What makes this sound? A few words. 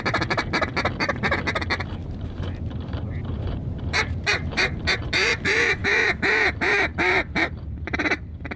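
duck call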